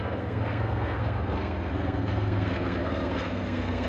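A North American B-25 Mitchell bomber flying overhead, its two Wright R-2600 14-cylinder radial engines running in a loud, steady propeller drone.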